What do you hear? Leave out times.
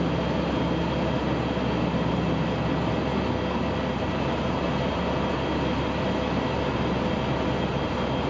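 Mercedes-Benz Unimog diesel engine running steadily under load, driving a grain-processing machine through its power take-off, the two giving one loud, unbroken machine noise with several steady tones in it.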